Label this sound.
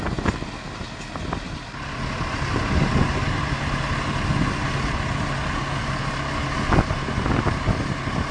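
tractor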